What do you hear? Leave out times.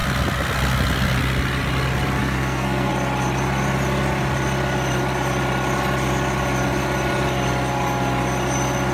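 Massey Ferguson 178's four-cylinder Perkins diesel running steadily at full throttle under load, pulling a plough, heard from the driver's seat.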